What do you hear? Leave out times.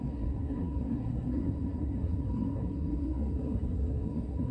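Cabin sound of an Airbus A320neo's CFM LEAP-1A engines running at takeoff thrust: a steady loud drone with a thin high whine, carrying through the takeoff roll and lift-off into the initial climb.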